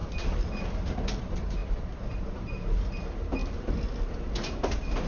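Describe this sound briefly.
A restored 1923 J.G. Brill electric streetcar rolling along its track, heard from inside the car: a steady low rumble with frequent knocks and rattles, and a faint high tone that comes and goes in short dashes.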